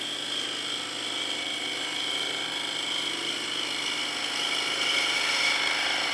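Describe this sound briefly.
Wood lathe spinning a wooden sphere while a turning tool cuts and scrapes its surface.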